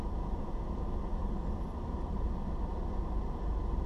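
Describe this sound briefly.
Steady low rumble of a car's engine and tyres heard from inside the cabin while driving in slow traffic.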